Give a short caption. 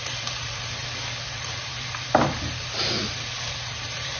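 Diced onion and celery sizzling in a pot over medium heat, a quiet, steady hiss.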